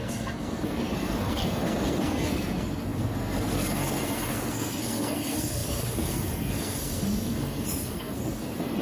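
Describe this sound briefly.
Intermodal freight train's cars, carrying trailers and containers, rolling past close by: a steady rumble of steel wheels on the rails.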